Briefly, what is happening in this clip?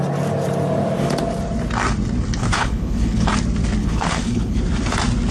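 Plastic stretch wrap on a flight case being slit with a box cutter and pulled off.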